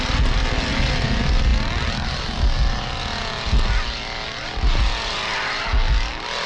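A chainsaw engine revving, its pitch rising and falling again and again, over repeated heavy low thumps.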